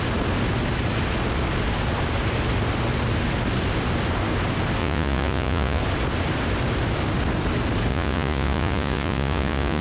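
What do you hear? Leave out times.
Wind rushing over the microphone of a riding motorcycle at road speed.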